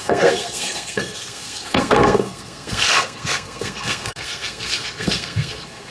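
Hands working dough on a floured wooden board: soft rubbing and a few light knocks, with a louder knock on the wood about two seconds in.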